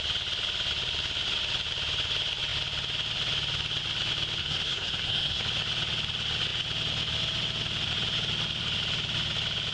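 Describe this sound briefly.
Engine-driven grain flour mill (penepung) running steadily while grain is poured into its hopper, a constant low engine hum under a grinding hiss.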